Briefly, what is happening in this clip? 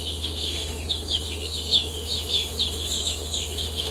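A brood of baby chicks peeping nonstop, many short high chirps overlapping.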